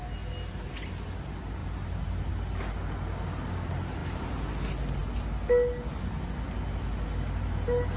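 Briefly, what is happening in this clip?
Amtrak Capitol Corridor passenger train rolling slowly along the platform as it arrives and comes to a stop, a steady low rumble.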